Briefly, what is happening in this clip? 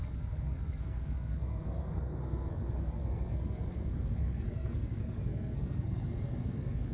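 Semi-truck's diesel engine and road noise heard from inside the cab while cruising on the highway: a steady low drone.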